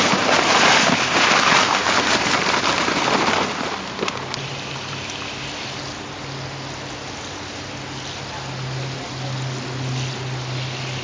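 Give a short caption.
Lafarge Postcrete pouring from its bag into a water-filled post hole.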